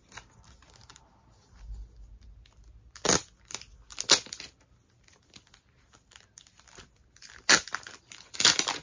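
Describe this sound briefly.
A clear plastic packaging sleeve crinkled and pulled open by hand.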